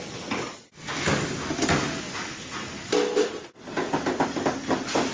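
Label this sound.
hammer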